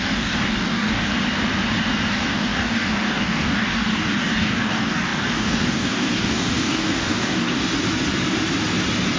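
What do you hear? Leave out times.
Boeing 777's GE90 turbofan engines running at taxi power: a steady jet whine over a rush of air. The high-pitched hiss grows stronger late on.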